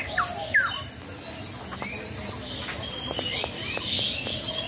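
Outdoor ambience of birds chirping over a steady high-pitched insect drone, with a loud, sharp downward-sweeping call about half a second in and a run of quick chirps through the middle.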